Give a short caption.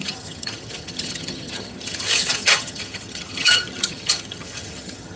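Small clicks, taps and crinkling rustles of hands working the plastic parts and wiring of a cassette recorder chassis resting on bubble wrap.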